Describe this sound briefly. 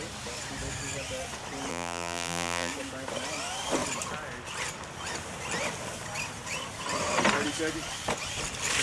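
Radio-controlled monster trucks driving and spinning their tyres through mud, with swells as the trucks rev and throw mud, under the voices of spectators talking.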